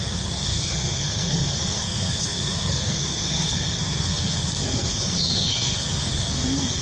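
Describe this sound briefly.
Steady high-pitched drone of an outdoor insect chorus.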